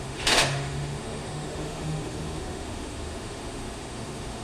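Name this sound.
machine hum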